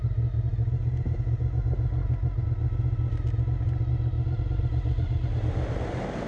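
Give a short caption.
Honda VFR750 V4 engine of an ultralight trike driving a belt-driven Kievprop propeller. It runs low while taxiing on grass.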